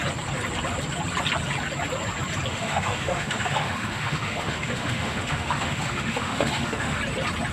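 Water running steadily in a drainage ditch, a continuous trickling and splashing.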